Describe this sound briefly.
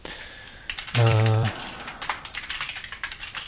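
Typing on a computer keyboard.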